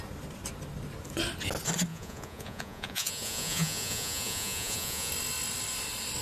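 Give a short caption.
A weak, overheating refrigerator compressor, rewired as an air pump, running with a steady low hum.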